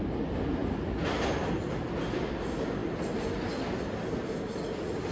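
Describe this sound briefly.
New York City subway train running alongside the platform in an underground station, steel wheels on the rails making a continuous rumble and clatter.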